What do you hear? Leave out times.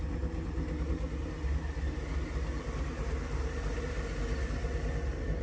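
A 383 cubic-inch small-block stroker V8 idling steadily through Flowmaster mufflers.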